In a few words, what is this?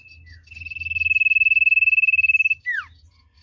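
common iora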